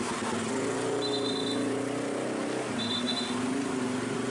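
Road traffic at low speed: a dump truck's diesel engine running steadily as it crosses, with cars passing close by. A short, high double-toned beep sounds twice, about two seconds apart.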